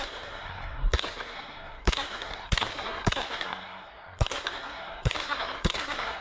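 A 9mm UZI Model B short-barreled rifle firing nine slow, aimed single shots, unevenly spaced roughly a second apart, each followed by a short tail of echo. The shots are a group fired on paper to check the sight zero.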